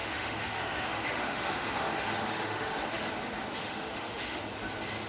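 Class 24 diesel locomotive D5054 passing with its train, its six-cylinder Sulzer engine running with a steady deep hum, then the carriages rolling by with a few wheel clicks over the rail joints in the second half.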